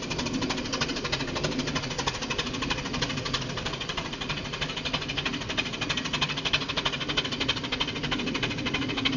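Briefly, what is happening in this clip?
Steam rack locomotive No. 15 of the Brienz Rothorn Bahn working uphill while pushing its coaches: a fast, steady run of exhaust beats with the knocking of its cog drive and running gear.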